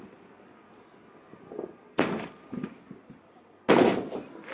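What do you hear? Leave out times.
Aerial firework shells bursting.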